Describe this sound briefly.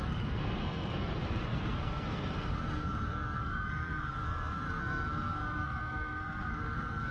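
MBK 51 moped's 50cc two-stroke engine running at steady high revs while riding.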